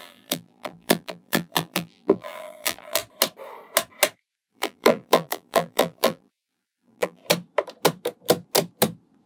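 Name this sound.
magnetic balls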